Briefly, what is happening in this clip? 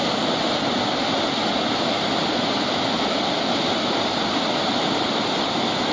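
Sandan Falls, a stepped waterfall, rushing over rock ledges in a steady, loud wash of falling water.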